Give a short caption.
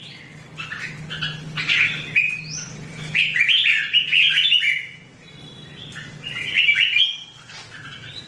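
Red-whiskered bulbuls singing.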